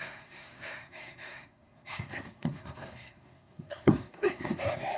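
A woman panting and gasping in fright, quick ragged breaths that grow louder and break into short whimpering cries near the end. A thump about four seconds in.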